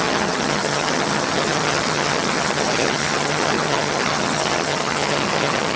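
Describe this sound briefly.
Shallow floodwater running steadily over the edge of a road, a continuous rushing.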